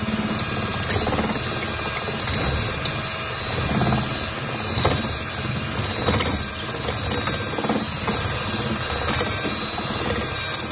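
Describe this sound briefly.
Power drill boring a hole through a clear plastic jar lid.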